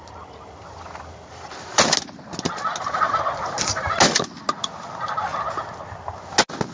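Wild turkey tom gobbling, with three sharp knocks of the camera being handled against the blind, about one and a half seconds in, three and a half seconds in and near the end.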